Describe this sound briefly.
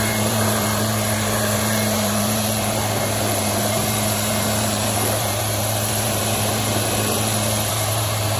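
Backpack leaf blower's two-stroke engine running steadily at high speed, with the rush of its air blast.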